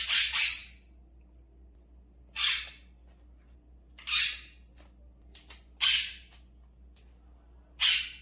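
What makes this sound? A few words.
parrot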